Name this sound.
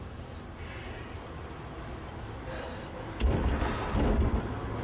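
thud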